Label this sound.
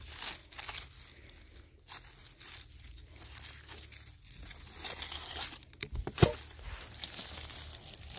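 watermelon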